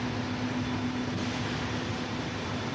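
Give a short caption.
Iveco S-eWay electric truck moving slowly with its loaded low-bed trailer in a large hall: a steady hum and rolling noise with an even low tone throughout, echoing off the hall.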